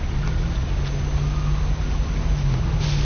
San Sebastián, San José, Costa Rica - Adelante, doña Elizabeth (Antiguo Hipermás)
A taxi in the parking lot, waiting for instructions